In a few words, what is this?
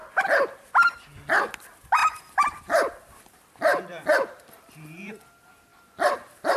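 dog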